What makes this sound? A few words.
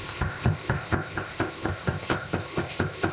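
spatula and pan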